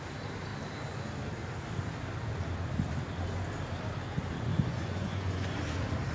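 Town street traffic: car engines running and passing on a busy road, a steady rumble that grows a little louder toward the end, with a few light knocks.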